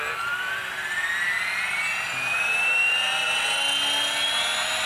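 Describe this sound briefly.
Align T-Rex 550 electric RC helicopter spooling up.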